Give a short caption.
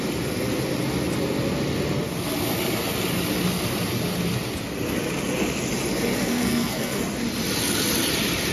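Lionel O-gauge electric toy steam locomotive running on tinplate three-rail track: a steady motor whir mixed with the rumble of metal wheels on the rails.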